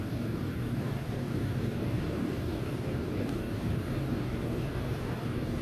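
A steady low background rumble of machinery, such as a fan or a running motor, with a faint hiss above it.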